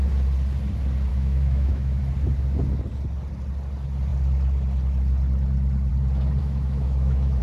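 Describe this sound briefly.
Fishing boat's engine running steadily underway, a continuous low drone, with water rushing and splashing along the hull.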